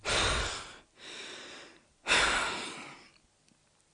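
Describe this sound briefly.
Heavy, ragged human breathing after a struggle.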